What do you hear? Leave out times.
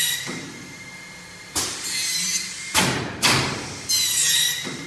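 YIKE BENDER CNC metal-strip bending machine working.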